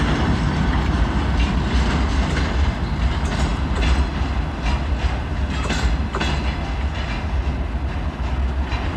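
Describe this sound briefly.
Freight train rolling by.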